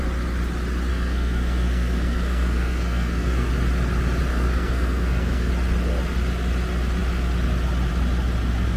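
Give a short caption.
Steady low hum of an idling motor vehicle's engine over city street noise.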